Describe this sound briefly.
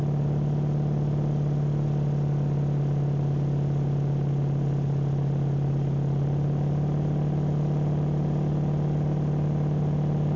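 Motorboat engine running steadily at speed under the load of towing tubes.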